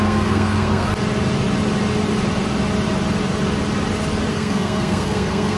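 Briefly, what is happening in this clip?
Steady hum of bakery machinery.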